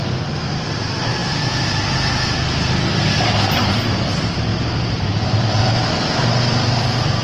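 KEY Automation SUN1124 sliding-gate operator running, with a low motor hum and rolling noise as the gate slides along its track, and a short click near the end.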